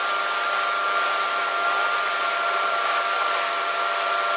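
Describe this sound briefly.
Small motorboat running at speed: a steady engine drone with a few held tones over a constant rush of wind and churning water.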